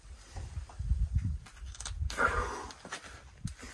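A climber's sharp, breathy exhale of effort a little over two seconds in, among low thuds and scuffs of his body and shoes moving on the sandstone overhang.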